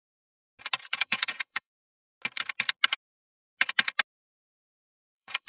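Computer keyboard typing: quick runs of keystrokes in four short bursts with brief pauses between them.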